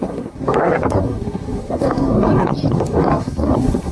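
Wind buffeting the microphone of a body-worn camera, a loud, rough rumble that sets in about half a second in, with a few light knocks as the camera moves.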